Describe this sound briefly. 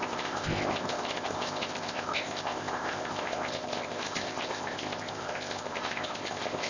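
Pork shoulder stew bubbling steadily in its liquid in a black enamel roasting pan.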